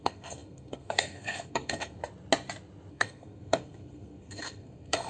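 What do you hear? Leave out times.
A steel spoon scraping and tapping ground moong dal paste out of a steel mixer-grinder jar into a glass bowl. Irregular sharp clinks of metal on metal and glass, with a few short scrapes.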